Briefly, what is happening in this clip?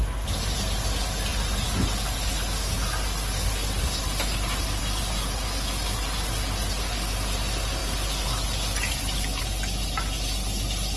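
Steady low machine hum with a few scattered clicks and soft knocks from food and utensils being handled at a pot on the stove.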